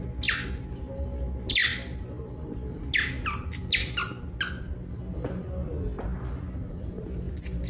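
Baby macaque giving about ten short, high-pitched squeaks: single ones early, a quick run of five in the middle, and three close together near the end.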